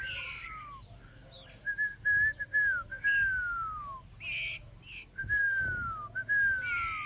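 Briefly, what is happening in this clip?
Hand-fed fledgling songbirds begging with harsh, high chirps.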